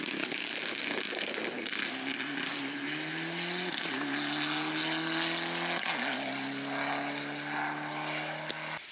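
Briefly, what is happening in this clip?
Several rally cars passing in turn, one of them a Mitsubishi Lancer Evolution, each accelerating hard: the engine note climbs, drops at a gear change and climbs again through the gears.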